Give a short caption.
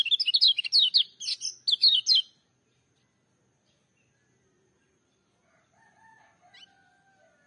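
Kecial kuning white-eye singing.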